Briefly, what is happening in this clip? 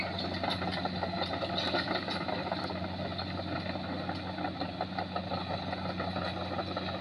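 Komatsu crawler excavator's diesel engine running as the machine tracks away, with a steady low hum and its steel tracks clattering.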